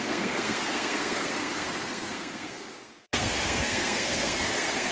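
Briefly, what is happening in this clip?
Steady rush of a small stream's flowing water.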